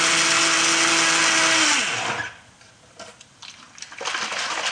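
Duronic personal bullet blender's motor running at full speed, mixing protein powder into water; it switches off about two seconds in and spins down with a short falling hum. A few light knocks follow as the blending bottle is lifted off the motor base.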